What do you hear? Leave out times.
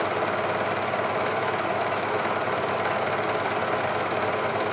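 Cine film projector running steadily: an even motor whirr with a light mechanical clatter that does not change.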